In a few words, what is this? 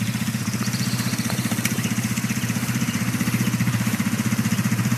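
ATV engine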